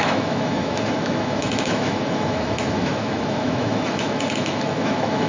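Computer keyboard keys tapped: two sharp clicks at the start, then a few faint groups of quick key clicks.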